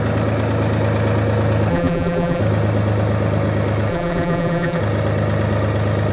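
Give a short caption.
Tractor diesel engine running steadily, driving a hydraulic pole-erection attachment.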